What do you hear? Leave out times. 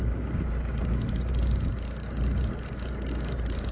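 Small Tohatsu outboard motor running steadily at low speed, a continuous low rumble.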